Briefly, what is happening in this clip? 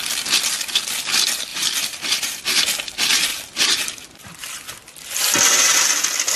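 River snails and water poured from a metal pot into a bamboo basket: a dense splashing rattle of shells that thins to scattered clicks as the last snails are shaken out.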